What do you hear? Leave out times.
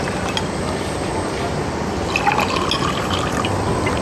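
Water poured from a jug into two drinking glasses, one after the other: the first pour early on.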